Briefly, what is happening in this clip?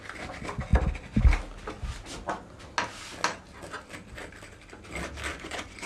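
Pizza cutter wheel rolling through a cooked egg-and-cheese paratha, cutting it into slices in repeated scraping strokes with irregular clicks.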